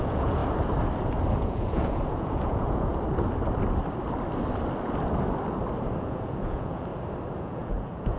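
Steady roar of a big whitewater river rapid in high water, about 250 cubic metres per second, with low wind rumble on the microphone. Two brief thumps near the end.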